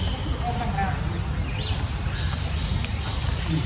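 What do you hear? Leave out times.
Steady, high-pitched chorus of forest insects such as crickets or cicadas.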